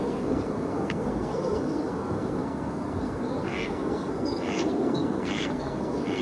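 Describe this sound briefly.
Lakeside park ambience.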